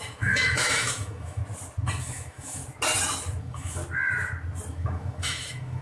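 Crows cawing: three short caws about two and a half seconds apart, with softer calls between them. A steel spatula stirs chopped tomatoes in an aluminium pot.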